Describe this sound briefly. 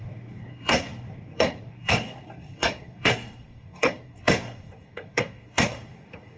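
Hammer striking a steel punch against the front axle of a Bajaj RE three-wheeler.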